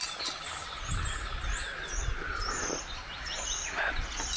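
Small birds chirping and singing in short repeated phrases over a steady outdoor hiss, with a few faint clicks.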